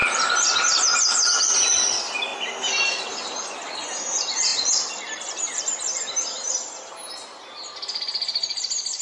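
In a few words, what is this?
bird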